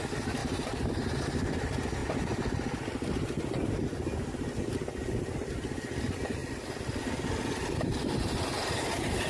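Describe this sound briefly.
Motorcycles passing close on the road.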